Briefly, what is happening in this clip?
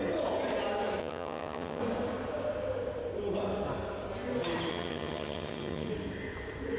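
Indistinct voices in a large sports hall.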